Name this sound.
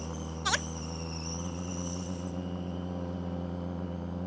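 motorcycle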